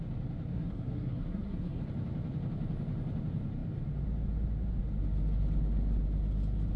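Truck's engine and road noise heard inside the cab while driving at steady speed. A deeper low rumble comes in about halfway through and holds.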